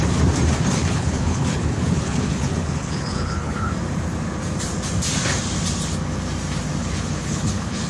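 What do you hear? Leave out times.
Cabin noise inside a Solaris Urbino 12 III city bus under way.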